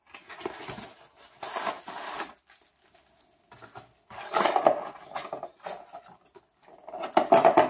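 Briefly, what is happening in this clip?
Graphics-card retail box and its paper inserts being handled and unpacked by hand.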